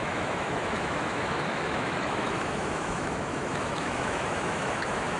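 Steady rushing of a waterfall in strong flow, an even wash of falling water, with a faint click about five seconds in.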